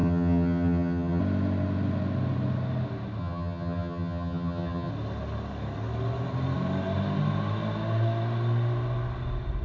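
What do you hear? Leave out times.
Ferrari 360's V8 running on the move, heard from inside the cabin.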